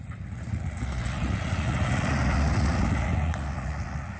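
Cessna 170's flat-six Continental engine and propeller running as the taildragger rolls out along the runway after landing, passing close by. The sound swells to its loudest about three seconds in and then fades as the plane moves away.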